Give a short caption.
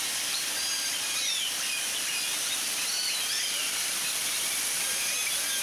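Steady rush and splash of small waterfalls pouring over rock into a pond, with many small birds chirping throughout.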